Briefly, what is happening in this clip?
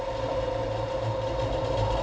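Automatic car park's pallet lift machinery starting up abruptly and running with a steady electric motor hum and whine as it carries a car on its pallet.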